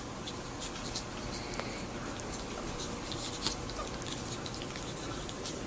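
Two ferrets wrestling on a bed: faint rustling and scuffling on the bedding, with scattered small clicks and one sharper click about three and a half seconds in.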